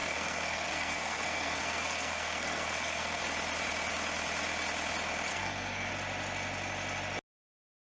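Diesel engine of a tracked post driver, a 48 hp Yanmar, running steadily at idle. About five and a half seconds in, its low note changes and grows stronger, and shortly before the end the sound cuts off abruptly.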